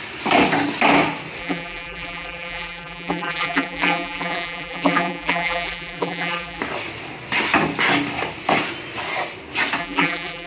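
Wooden spatula stirring mashed banana and sugar in a kadai, scraping and knocking against the pan in irregular strokes; the two loudest knocks come about half a second in.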